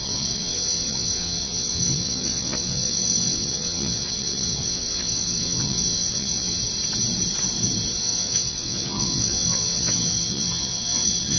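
Night-time insect chorus: a steady high-pitched cricket trill with an even, pulsing buzz above it, over a faint low rustle with a few small clicks.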